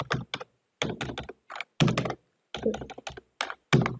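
Typing on a computer keyboard: irregular bursts of key clicks with short pauses between them.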